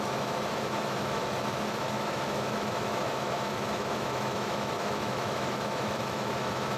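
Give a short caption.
Steady hum of a ventilation fan in a commercial kitchen.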